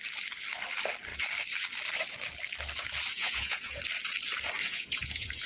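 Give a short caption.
Clear cellophane wrappers on individually wrapped tarts crinkling and rustling as they are handled and pulled open.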